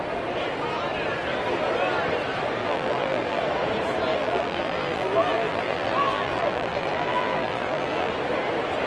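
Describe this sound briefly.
Ballpark crowd chatter: a steady hum of many voices from the stands, with no single sound standing out.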